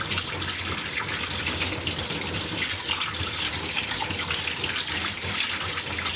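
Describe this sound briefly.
Kitchen tap running steadily into a sink, with water splashing over hands being washed under the stream.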